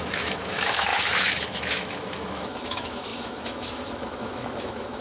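Scraping and rustling as cooked vegetables are shifted about with chopsticks in a stainless-steel tray set over ice, loudest about a second in, followed by fainter clatter.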